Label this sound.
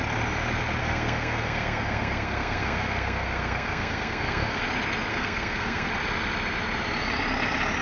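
tractor engine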